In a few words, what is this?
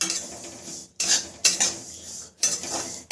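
spatula stirring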